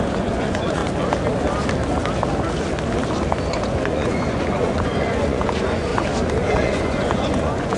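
Busy crowd hubbub: many voices talking at once, none standing out, with scattered short clicks of footsteps on the stone paving.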